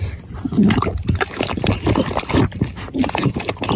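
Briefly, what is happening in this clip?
XL American Bully mother licking and cleaning a newborn puppy.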